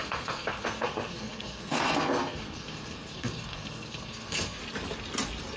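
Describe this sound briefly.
Steady sizzle from a pan of chicken thighs just taken off the burner. Over it come a quick run of small clicks.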